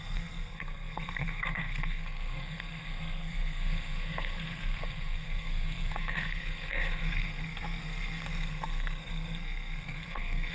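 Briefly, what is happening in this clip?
Airflow buffeting a camera mounted on a hang glider in flight: a steady rush of wind noise on the microphone with a low rumble, rising and falling in gusts, with scattered sharp ticks.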